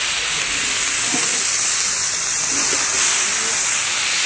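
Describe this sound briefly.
Chicken sizzling on a hot griddle, with scattered scrapes and clicks of a metal spatula.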